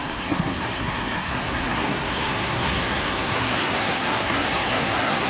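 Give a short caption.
Backyard pond waterfall.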